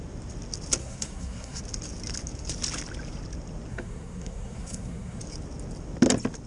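Steady wind and moving-water noise, with scattered light clicks of gear being handled and a sharp knock, twice in quick succession, near the end.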